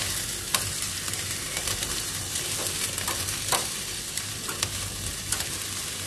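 Marinated chicken sizzling on a Tefal electric tabletop grill while being basted: a steady frying hiss with scattered sharp pops and crackles.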